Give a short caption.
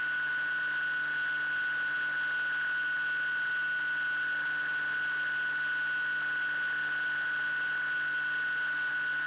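FPV model aircraft's motor and propeller, recorded by the onboard camera, giving a loud, steady whine at a constant pitch in level cruise.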